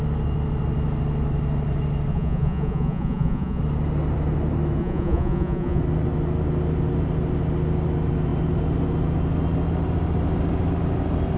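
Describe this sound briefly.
Loaded ProStar tractor-trailer's diesel engine pulling steadily under load on an uphill grade.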